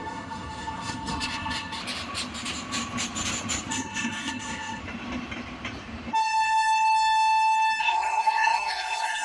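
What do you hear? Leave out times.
An Indian Railways electric locomotive horn sounds, and a train of passenger coaches runs past with its wheels clattering over the rail joints. A horn opens the clip.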